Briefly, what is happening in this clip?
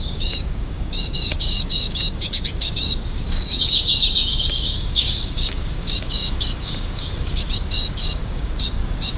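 Songbird singing: bursts of rapid, high chirps and short trills, repeated throughout with a few denser trilled phrases.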